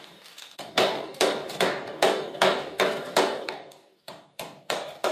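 Regular hammer blows on wood, about two to three a second, each ringing briefly, with a short break a little after the middle.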